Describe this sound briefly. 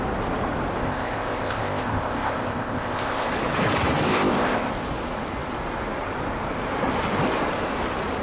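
Ocean surf washing up a sandy beach.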